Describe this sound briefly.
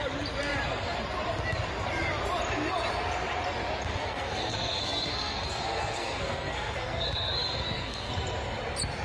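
Basketball game in a large gym: a ball bouncing on a hardwood court amid players and spectators calling out, echoing in the hall.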